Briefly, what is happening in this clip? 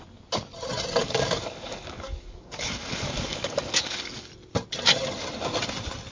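Shovels and a rake scraping over stony dirt ground, with loose stones clinking and rattling, in repeated irregular strokes.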